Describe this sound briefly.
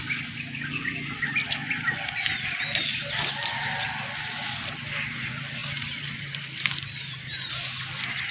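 Many small birds chirping and twittering, short quick calls overlapping throughout, over a faint steady low hum.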